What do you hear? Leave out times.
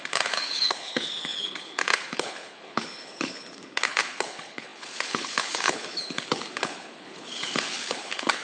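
Fireworks going off in quick succession: sharp pops and bangs over steady crackling.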